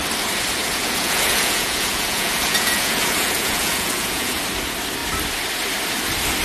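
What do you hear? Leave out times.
Heavy thunderstorm rain pouring down steadily, swelling louder in a couple of gusts. A hanging metal tube wind chime rings with scattered soft high notes.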